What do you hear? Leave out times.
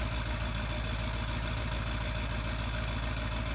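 1999 Ford F-250's 7.3 L Powerstroke V8 turbodiesel on a straight-piped exhaust, starting cold after a week at 20°F. It catches and runs rough and uneven.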